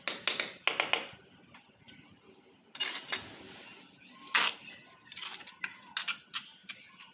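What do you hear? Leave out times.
Quick runs of tapping as a trowel handle knocks ceramic wall tiles into their mortar bed.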